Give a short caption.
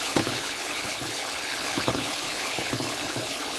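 Sliced mushrooms and onions sizzling steadily in a pan of simmering sauce, with a couple of light knocks as a silicone spatula stirs them.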